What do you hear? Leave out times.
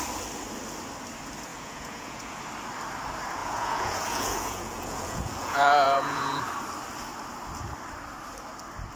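Outdoor road-traffic noise.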